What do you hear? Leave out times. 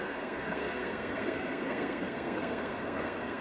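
Empty Bessemer & Lake Erie hopper cars rolling past: a steady rumble and rattle of steel wheels on the rails.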